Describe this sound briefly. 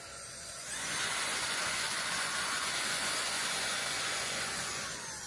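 Small handheld vacuum running with a high whine, its nozzle drawn along a 3D printer's X-axis rail to suck up dust and black belt particles.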